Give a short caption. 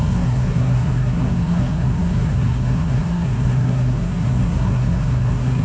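Riding lawn mower's engine running steadily and loud, its low hum unchanging, heard close up from the driver's seat.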